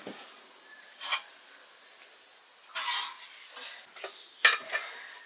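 Iron wok on the stove: a few short hissing sizzles and light metal clinks, the sharpest clink about three-quarters of the way through.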